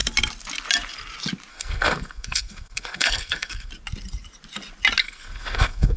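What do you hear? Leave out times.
A hatchet splitting kindling on a wooden chopping block: a run of irregular sharp knocks and wood cracking.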